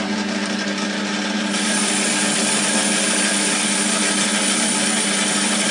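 Metal lathe running steadily with the chuck blank spinning during a light facing cut: a constant low drone with an even hiss above it, and a faint high whine that joins about one and a half seconds in.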